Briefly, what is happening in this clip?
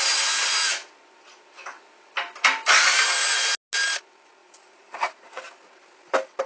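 Cordless drill backing out screws from a moped's body panels.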